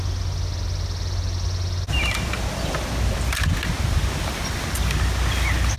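A rifle being handled and loaded: a few sharp mechanical clicks and clacks, the loudest about three and a half seconds in, with birds chirping. Before it comes a steady low outdoor hum.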